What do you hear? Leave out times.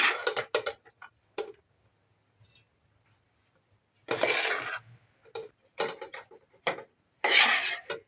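Metal spoon scraping and clinking against metal dishes and pots while cooked rice is scooped, in four short spells of scraping with pauses between.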